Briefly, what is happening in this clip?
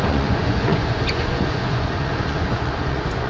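Steady in-car rumble of a vehicle in slow traffic in heavy rain, with an even hiss of rain over it and a few faint ticks.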